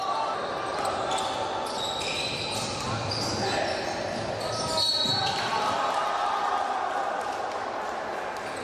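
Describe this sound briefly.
Live sound of a basketball game in a gym: a basketball bouncing on the hardwood court, sneakers squeaking in short high chirps, and players' and onlookers' voices, all echoing in the large hall.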